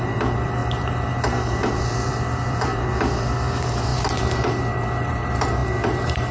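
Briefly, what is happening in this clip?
Bunn commercial coffee brewer ticking with an even, regular click over a steady low hum.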